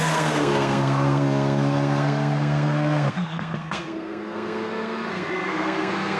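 Škoda Fabia RS Rally2 rally car's turbocharged 1.6-litre four-cylinder engine running hard at high revs as the car drives close by; the loud engine note ends suddenly a little over two and a half seconds in. After a sharp click, the engine is heard more faintly from a distance, growing louder toward the end as the car approaches.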